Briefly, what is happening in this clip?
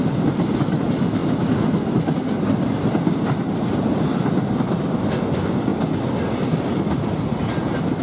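Freight train of container wagons rolling past at steady speed: a continuous, even rumble of steel wheels on the rails, with no horn or engine note standing out.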